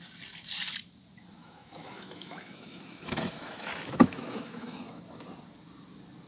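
Steady high-pitched drone of insects in swamp forest, with a few short louder noises about one, three and four seconds in, the sharpest near four seconds.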